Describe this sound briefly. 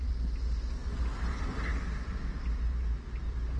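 Car driving on wet city streets in heavy rain, heard from inside the car: a steady low road rumble with swells of wet-tyre hiss several times.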